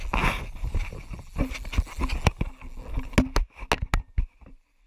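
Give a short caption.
Surf washing over a cobble beach, with wind rumbling on the microphone.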